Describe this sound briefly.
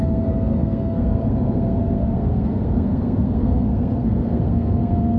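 Shanghai Maglev train heard from inside the cabin.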